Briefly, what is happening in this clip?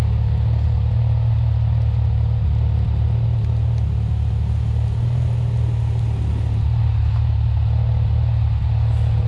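Side-by-side UTV engine running steadily, a deep even rumble.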